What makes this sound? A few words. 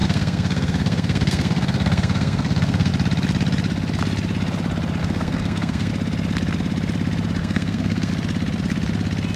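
engine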